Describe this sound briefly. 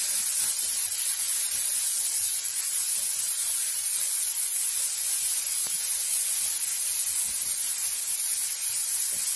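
Tomatoes, onions and ginger sizzling steadily in hot oil in a wok, with occasional soft stirring from a silicone spatula.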